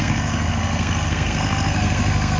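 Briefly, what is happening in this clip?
Farm tractor's diesel engine running steadily while pulling a field implement.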